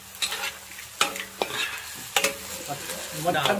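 Metal spatula stirring and scraping greens and egg around a wok, over a faint steady sizzle of frying, with a few sharp knocks on the wok.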